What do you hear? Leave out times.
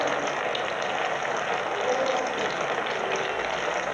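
Cauliflower pakoras in gram-flour batter deep-frying in hot oil in a kadhai: a faint, steady sizzle with many small crackles.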